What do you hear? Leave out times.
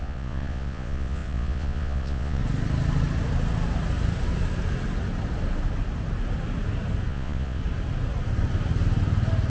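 Busy street ambience: motor scooters and cars running past with a low rumble, under the chatter of people around market stalls.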